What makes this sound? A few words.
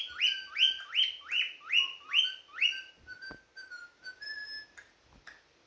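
cockatiel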